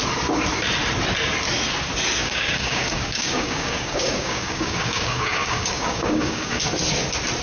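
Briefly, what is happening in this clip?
Two sun bears play-wrestling on a concrete floor: hard breathing and huffing.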